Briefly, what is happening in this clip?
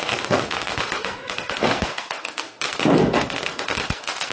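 Firecrackers going off in a rapid, dense crackle of sharp pops.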